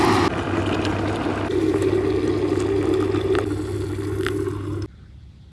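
Electric kettle heating water: a steady humming, rushing noise with a couple of faint clinks, which cuts off suddenly about four and a half seconds in.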